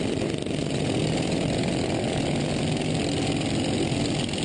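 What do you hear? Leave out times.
Riding lawn mower's small engine running steadily, loud and close, with other mower engines running alongside.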